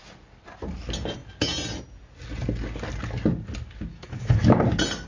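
Split firewood logs knocking and clunking against each other as they are lifted off a woodpile, a handful of hard wooden knocks, the loudest about one and a half seconds in and again about four and a half seconds in.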